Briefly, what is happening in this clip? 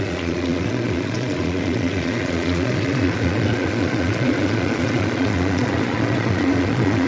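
Raw mango pieces sizzling steadily in hot mustard oil in a metal kadai as ground spices are added.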